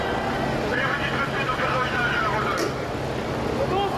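Raised crowd voices and shouts over the steady hum of a heavy police vehicle's engine, with a single sharp crack just before three seconds in.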